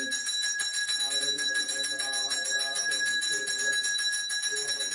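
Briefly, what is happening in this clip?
Temple hand bell rung rapidly and without pause during an aarti, its bright ring holding steady throughout. Under it a voice chants mantras in long held notes.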